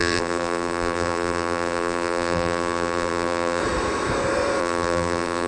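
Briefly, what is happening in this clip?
Electric hydraulic pump of a radio-controlled hydraulic excavator whining steadily under a hiss while the boom and bucket move.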